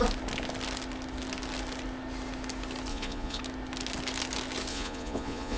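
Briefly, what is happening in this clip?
Clear plastic bag crinkling as a bagged jersey is handled and set aside.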